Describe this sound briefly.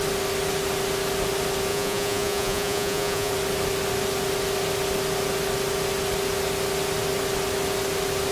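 Steady aircraft cabin noise as heard through the cockpit intercom feed: an even hiss under a hum held at one unchanging pitch, with the PA46 Meridian's turboprop running at constant power.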